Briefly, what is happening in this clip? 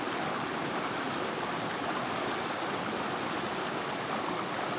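Shallow mountain stream cascading over rocks: a steady, even rush of splashing water.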